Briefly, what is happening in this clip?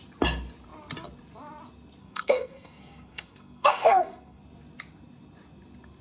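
Close-up eating noises: lip smacks and mouth clicks from chewing and licking fingers.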